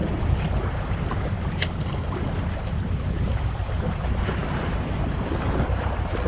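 Wind buffeting the microphone over water lapping around a kayak, with a sharp click about two seconds in and a smaller one near the end.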